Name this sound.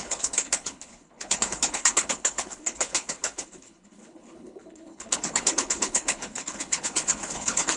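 pigeon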